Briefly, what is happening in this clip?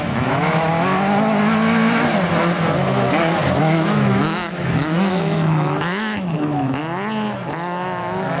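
Autocross race car engines revving hard on a dirt track, their pitch repeatedly climbing and dropping as the cars accelerate, shift and lift off through the corners.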